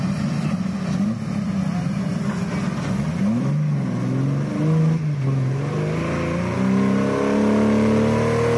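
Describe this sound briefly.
Off-road buggy's engine revving up and down again and again under load as it climbs out of a deep mud trench.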